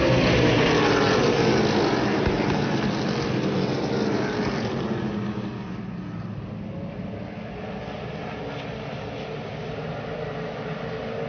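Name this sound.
race car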